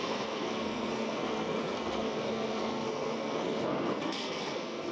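Steady, loud machinery noise, a continuous mechanical hum and rush with faint steady tones, with a brief higher rasp about four seconds in.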